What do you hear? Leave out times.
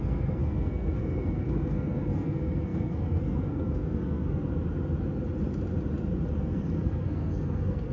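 Jet airliner cabin noise at a window seat beside the wing engine: a loud, steady drone of engine and airflow.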